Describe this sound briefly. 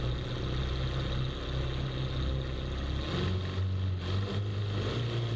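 Racing boat engine running steadily at low speed.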